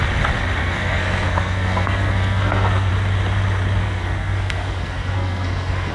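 Wind buffeting the microphone over a steady low hum, with a few faint clicks near the middle.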